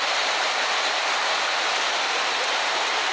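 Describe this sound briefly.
Swollen, muddy river in flood after a storm, its water rushing and churning in a steady wash of noise.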